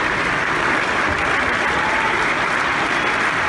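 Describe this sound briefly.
Large theatre audience applauding steadily, a dense, even clapping that does not let up.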